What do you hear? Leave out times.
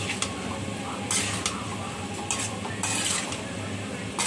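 A metal spoon stirring and scraping fusilli pasta around a metal kadai, in irregular strokes, over a steady low hum.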